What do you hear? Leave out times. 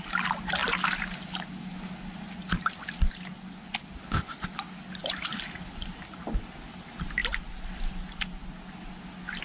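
Canoe paddle strokes in calm lake water.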